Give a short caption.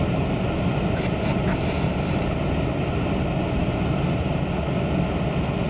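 Steady in-car driving noise: a car's engine and its tyres on a snow-covered street, a constant low rumble heard from inside the cabin.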